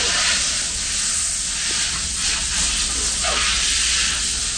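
Steady airy hiss with a low hum underneath, from running shop equipment.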